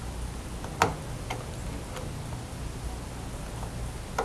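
A few faint, scattered clicks of a long screwdriver working a small number six screw on a mini lathe's tailstock; the sharpest comes about a second in.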